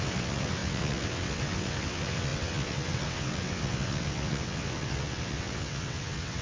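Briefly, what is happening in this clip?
Wash World Razor automatic car wash running: a loud, steady hissing rush of spray with no break in it.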